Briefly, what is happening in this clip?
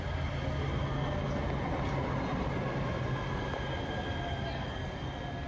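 Electric light rail trains in a station.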